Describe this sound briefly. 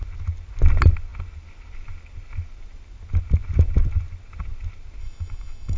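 Mountain bike descending rough forest singletrack, heard from a rider-mounted camera.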